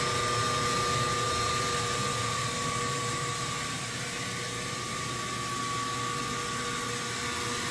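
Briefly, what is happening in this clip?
Biro 3334-4003FH fixed-head meat band saw running with no load.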